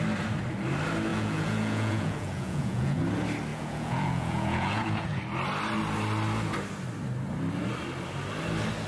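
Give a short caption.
The 2024 Corvette E-Ray's 6.2-litre LT2 small-block V8 revving hard while the car spins donuts on snow, its pitch rising and falling over and over.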